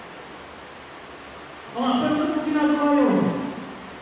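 A man's voice over a microphone and PA in a large reverberant hall: after about two seconds of room tone, a single drawn-out vowel, held steady and then falling sharply in pitch before it breaks off.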